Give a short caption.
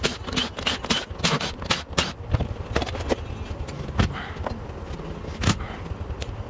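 Tools and scooter parts being handled.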